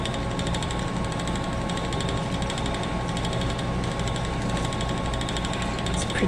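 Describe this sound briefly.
Ashford Elizabeth 2 spinning wheel running steadily as it is treadled, a continuous mechanical whir with fine fast ticking and a thin steady tone through it.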